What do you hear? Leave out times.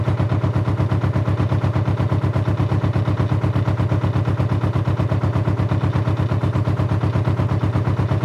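Canal narrowboat's engine running at a steady speed, heard on board: an even, rapid chugging with a strong low hum.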